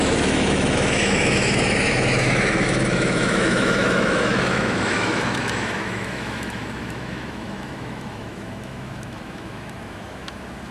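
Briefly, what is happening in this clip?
LAPD police helicopter circling low overhead: steady rotor beat and turbine whine, with a slow sweeping shift in tone as it moves.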